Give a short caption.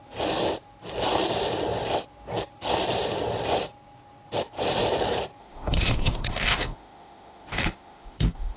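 Metal spatula scraping crumbly pressed eyeshadow powder out of its pan in several short strokes.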